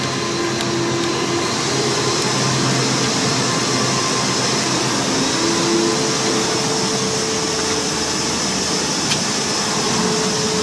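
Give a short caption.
Steady whirring of motor-driven workshop machinery.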